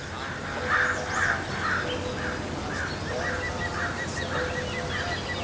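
Birds calling outdoors: a run of repeated calls about two a second, then quicker short chirps, with other thinner chirps over a low background.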